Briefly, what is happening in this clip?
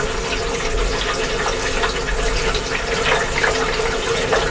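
Gorenje WA 65205 washing machine heard from inside its stainless steel drum during a wash: steady running water over a steady hum.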